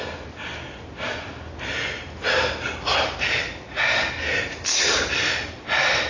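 A man breathing hard during push-ups: short, forceful breaths about one a second, faint at first and louder from about halfway through, the strongest near five seconds in.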